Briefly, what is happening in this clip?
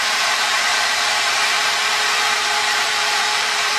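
A DIY CNC mill's spindle cutter machining a circle into a wooden board: a steady cutting and rasping noise.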